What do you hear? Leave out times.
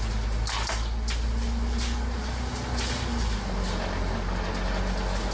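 Alexander Dennis Enviro500 MMC double-decker bus under way, heard from inside.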